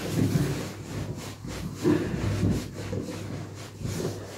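A towel rubbing a wet dog's fur dry, in irregular strokes.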